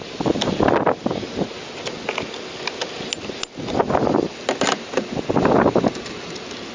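Hands handling car-interior parts and tools at the steering column: a few sharp clicks and short bouts of scraping and rustling.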